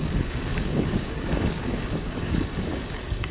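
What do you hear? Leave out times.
Wind rumbling on the microphone together with tyre noise from a bicycle rolling along a paved lane, a steady low rumble with small surges.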